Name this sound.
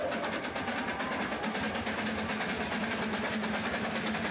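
train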